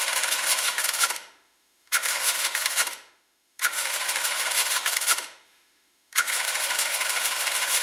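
Brunsviga 11E electrically driven stepped-drum calculator running its division cycles: four separate runs of fast motor-driven clattering, each about a second or a second and a half long, with short quiet gaps between them. Each run is one press of the minus button: the machine subtracts over and over until it underflows, undoes the underflow and shifts the carriage to give the next digit of the quotient.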